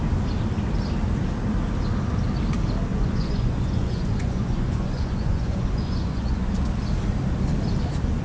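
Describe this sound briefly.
Steady low outdoor rumble with scattered faint high chirps and a few short rustling clicks.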